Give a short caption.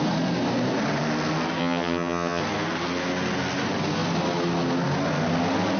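Several small flat-track racing motorcycles running together, their engines constantly rising and falling in pitch as the riders open the throttle and back off around the short oval.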